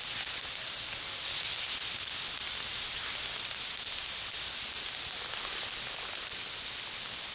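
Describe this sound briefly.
Crackling fire with a steady hiss and many sharp pops and clicks throughout, the sound of an outdoor cooking fire.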